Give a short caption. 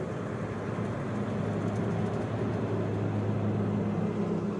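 John Deere 9660 STS combine harvesting corn: its diesel engine and threshing machinery running with a steady hum.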